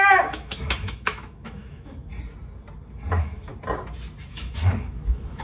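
Scattered light clicks and knocks of kitchen containers and utensils being handled on a counter, with a few soft low thumps. A voice's drawn-out call trails off at the very start.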